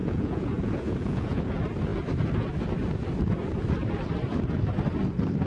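Hurricane wind buffeting the microphone in a steady, heavy low rumble, over rough surf breaking against shoreline rocks.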